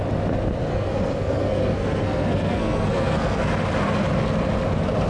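Steady road and engine noise inside a moving car's cabin: a low rumble with wind noise and a faint steady hum.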